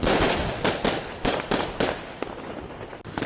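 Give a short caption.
Fireworks going off in rapid succession.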